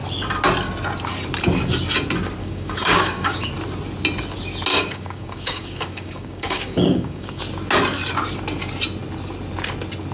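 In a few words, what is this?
spoon and pot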